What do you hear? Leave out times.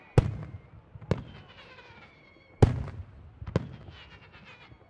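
Aerial firework shells bursting.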